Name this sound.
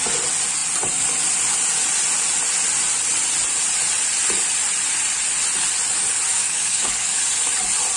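frying meat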